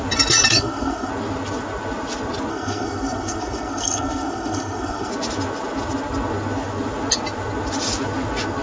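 A metal ratchet and wrench set down on a metal worktop: two sharp ringing clanks about half a second in. After that come faint clicks and scrapes of small bolts, nuts and washers being handled.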